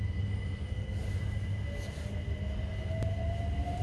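Inside an electric train pulling away from a station: a steady low rumble from the running gear, with a motor whine that rises slowly in pitch as the train gathers speed.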